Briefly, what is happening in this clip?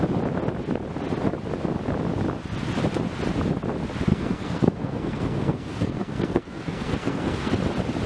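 Steady, loud wind buffeting the microphone, rising and falling in gusts, with ocean waves washing beneath it.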